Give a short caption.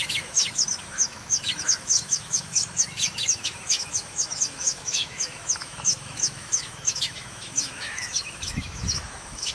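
Weaver birds chirping.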